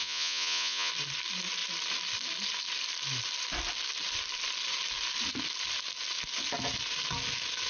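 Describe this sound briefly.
Sliced onions and minced garlic sizzling in hot olive oil in a stainless steel pot, stirred with a silicone spatula that scrapes and knocks against the pot now and then.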